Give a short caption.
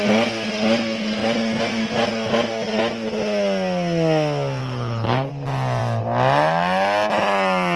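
Modified Honda Civic's engine revved through an aftermarket exhaust.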